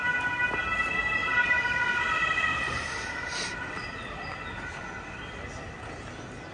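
A siren sounding in held tones that step between pitches, fading away about three and a half seconds in.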